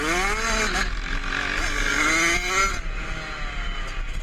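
Kawasaki KX65 small two-stroke single-cylinder engine revving up and down while riding, heard from a camera mounted on the bike, with wind rumble on the microphone. The revs climb in the first second, drop back, and climb again about two to three seconds in.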